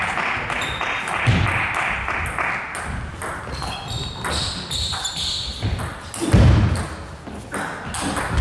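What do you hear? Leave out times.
Table tennis rally: the celluloid ball clicks again and again off rackets and table.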